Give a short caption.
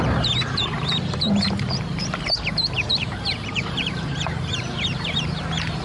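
A group of ducklings peeping without a break, many short, high, downward-falling peeps overlapping one another.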